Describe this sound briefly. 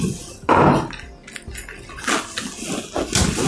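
Wooden rolling pin rolling out chapati dough on a wooden board: irregular light knocks and scrapes.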